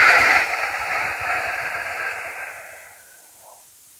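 A long ujjayi out-breath through the nose with the throat slightly constricted, making a little gravelly noise. It starts at its loudest and fades away over about three seconds.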